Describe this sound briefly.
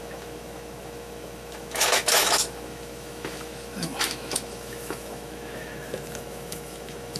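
Small plastic parts of a rubber bulb duster clicking and rattling as its nozzle tubes and cap are handled and fitted together.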